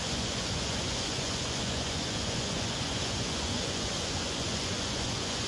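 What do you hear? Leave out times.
Steady rush of the River Ribble's water pouring over the rock ledges of Stainforth Force waterfall.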